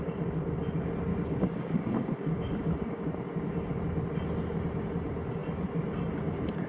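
Sailing yacht's inboard diesel engine running steadily, a constant hum, with some wind noise on the microphone.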